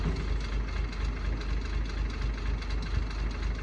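An engine idling steadily with an even, regular pulse.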